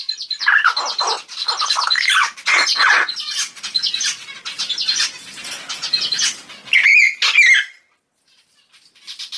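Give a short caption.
Young common hill myna, about three months old and not yet able to talk, calling loudly: sharp squawks mixed with long stretches of harsh, rasping chatter, broken by a few short pauses.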